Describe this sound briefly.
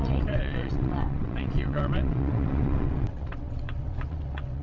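Steady drone of a vehicle's engine and tyres heard from inside the cab at highway speed.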